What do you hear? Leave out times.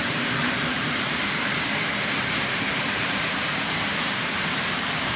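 Model train running along shelf-mounted track, a steady rumble of wheels and motor with no letup.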